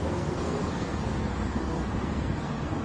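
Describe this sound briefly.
City street traffic: a steady din of passing cars.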